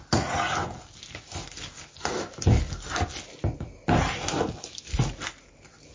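Potato masher pushed through diced soft cheese and onion in a stainless steel bowl: irregular squishing strokes with several sharper knocks of the masher against the bowl.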